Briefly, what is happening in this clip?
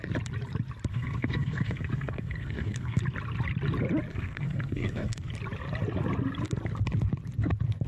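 Underwater water noise picked up by a camera's microphone.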